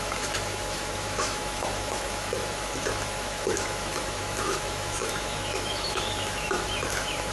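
Irregular faint clicks and taps, about two a second, from hands and fingers touching and brushing while signing, over a steady electrical hum and hiss. The sharpest taps come about three and a half and six and a half seconds in.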